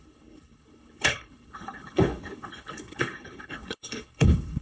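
A few separate sharp taps and knocks on a hard kitchen countertop, about five in all with fainter ticks between them, the loudest near the end.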